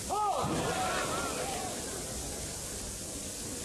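A single voice calls out briefly over a steady background hiss. It starts about a third of a second in, its pitch rising and falling, and fades out by about two seconds in.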